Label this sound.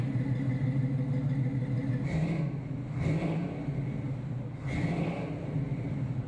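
car engine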